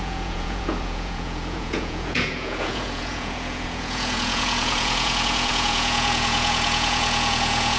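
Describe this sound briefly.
2014 Nissan Rogue's 2.5-litre four-cylinder engine idling steadily at a raised cold-start idle.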